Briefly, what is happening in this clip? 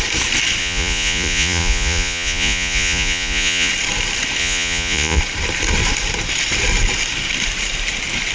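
Dog sled running along a snow trail.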